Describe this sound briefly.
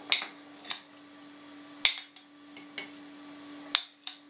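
A metal spoon clinking against a ceramic plate and the rims of earthenware pots as fried potato cubes are spooned into the pots, about ten sharp clinks at uneven intervals. A steady low hum runs underneath.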